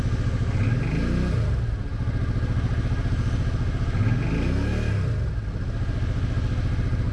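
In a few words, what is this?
motorcycle engine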